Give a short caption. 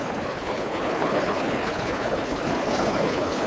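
Steady rush of wind and surf, with wind buffeting the microphone, slowly swelling and easing in loudness.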